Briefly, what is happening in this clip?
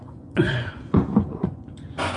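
A few knocks, clicks and rustles of a person handling things and settling into a chair, in short separate bursts.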